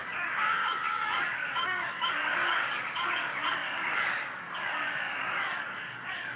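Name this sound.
birds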